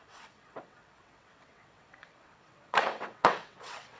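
Handling noise on a worktable: a thin sheet shuffled and slid across the tabletop, with a sudden loud scrape about three seconds in and one sharp click just after it.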